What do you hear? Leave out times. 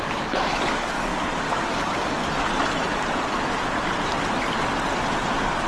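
Steady rushing of a fast-flowing river current over and past rocks at the water's edge.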